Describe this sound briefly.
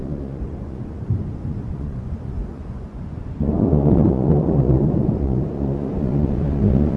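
Thunder rumbling.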